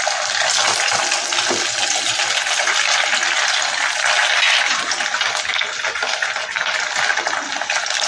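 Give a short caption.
Two eggs frying in hot oil in a kadai.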